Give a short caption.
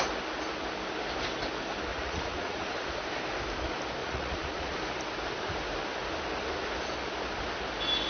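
Steady background hiss and low hum from an open microphone.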